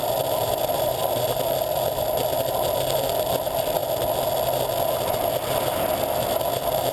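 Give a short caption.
Steady wind and tyre noise on the microphone of a camera mounted low on a bicycle riding along a tarmac road.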